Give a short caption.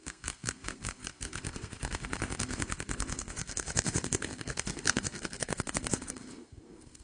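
Close-miked hand sounds at a handheld recorder's microphones: fingers and palms rubbing, tapping and brushing over and around the mics in rapid crackly strokes, broken by a few short pauses.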